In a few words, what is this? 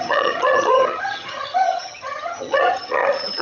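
dog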